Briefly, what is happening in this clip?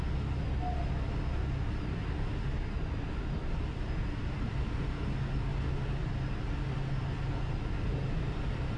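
Diesel railcar running along the line, heard from aboard: a steady low engine drone over the rumble of wheels on rails.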